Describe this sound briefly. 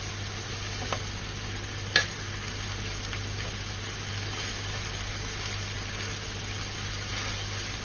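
Corned beef with onions and garlic sizzling steadily in a frying pan, with a handful of short sharp taps as a wooden spatula stirs it and knocks the pan, over a steady low hum.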